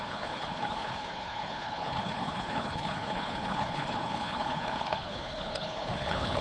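Milling machine spindle running steadily while a counterbore mill cuts counterbores for bolt heads into a steel plate, a steady whine over the cutting noise.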